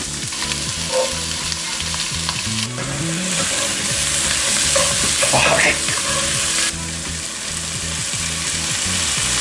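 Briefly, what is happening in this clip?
Diced zucchini and onion sizzling as they fry in hot olive oil, with a spatula scraping and knocking against the pan as they are stirred.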